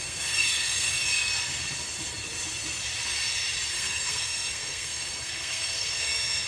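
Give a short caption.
Loaded rock train of hopper cars rolling past close by.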